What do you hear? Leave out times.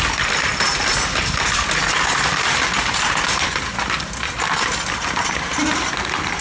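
Footsteps of a person walking on stone paving, a steady run of hard, short steps over a low outdoor rumble.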